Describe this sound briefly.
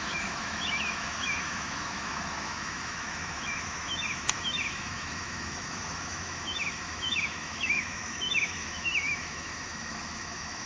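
Rural field ambience.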